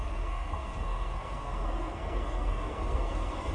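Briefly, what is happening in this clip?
British Rail Class 158 diesel multiple unit running in and drawing up at the platform, its underfloor diesel engine giving a steady low rumble that grows slightly louder as it nears.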